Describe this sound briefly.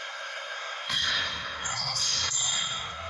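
Volleyball rally on a sports-hall court.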